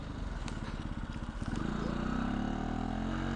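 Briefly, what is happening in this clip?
Motorcycle engine pulling away from low revs, its pitch climbing steadily.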